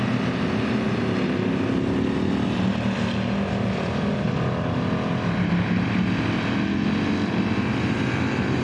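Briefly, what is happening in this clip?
A field of dirt-track stock cars racing, several engines running loud at once and overlapping. Their pitch rises and falls as the cars lap the oval.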